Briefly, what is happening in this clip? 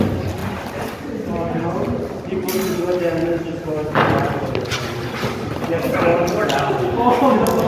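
Practice longswords clashing in sparring: about half a dozen sharp clacks at irregular intervals, with voices talking between the exchanges.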